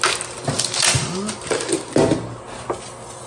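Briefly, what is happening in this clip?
A handful of sharp, irregular clicks and light clatter as a crispy fried topping is shaken from a plastic tub onto a baked fish in a disposable aluminium foil tray.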